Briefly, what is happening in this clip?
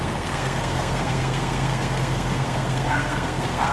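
Steady rain falling, an even hiss of drops on leaves and wet pavement, with a low hum that fades in and out underneath.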